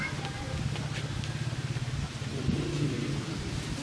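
A small engine running steadily in the background, with a fast, even pulse, under a few faint words of speech.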